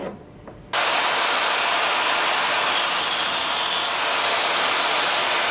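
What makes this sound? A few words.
belt grinder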